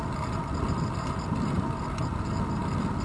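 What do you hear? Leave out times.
Wind rumble and road noise from a bicycle rolling along a paved path, picked up by a handlebar-mounted camera.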